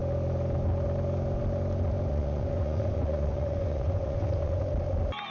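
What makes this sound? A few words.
vehicle engine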